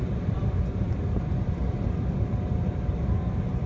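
Steady low rumble of engine and airflow noise inside a CRJ900 regional jet's cabin on approach to landing.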